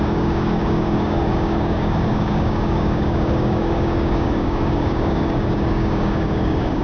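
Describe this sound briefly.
Honda VFR800's V4 engine pulling steadily at cruising speed, heard from on the bike over a steady rush of wind.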